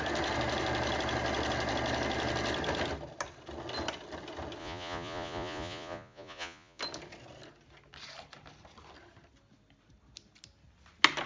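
Janome electric sewing machine stitching at a steady, fast rate for about three and a half seconds, then stopping. After that come quieter clicks and fabric handling as the work is taken out of the machine, with one sharp click near the end.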